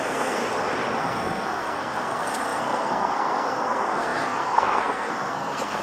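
Steady outdoor city background noise, an even hiss of distant traffic and wind with no distinct events, swelling slightly about five seconds in.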